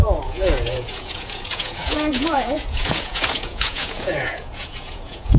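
Dry, dead plant leaves and stalks crackling and rustling as they are pulled and broken by hand, with scattered sharp snaps. A few short vocal sounds come in between.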